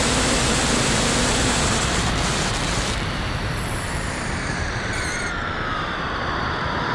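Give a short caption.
Airflow rushing over the onboard camera's microphone of a Bixler 2 RC plane in flight, with the brushless electric motor's whine.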